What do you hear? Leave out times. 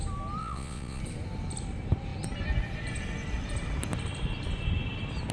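Open-air ambience: a steady low rumble of wind on the microphone.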